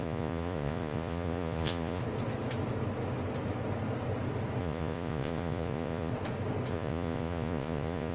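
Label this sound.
metal shield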